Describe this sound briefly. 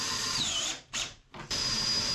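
Cordless drill driving wood screws into a marine-plywood boat bulkhead, in a series of short runs of motor whine. Several runs drop in pitch just before they stop as the screw draws tight.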